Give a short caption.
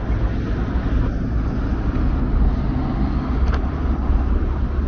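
Road traffic on a city street.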